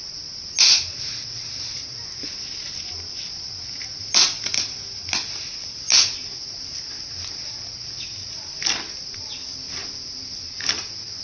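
Sharp, scattered pops and crackles from maize cobs roasting over a charcoal grill, about seven in all, the loudest about half a second in and two more near the middle. Steady high-pitched chirring of crickets underneath.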